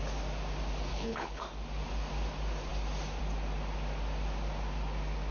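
Steady background hiss and low electrical hum, like air conditioning or room noise, with a brief dropout near the end.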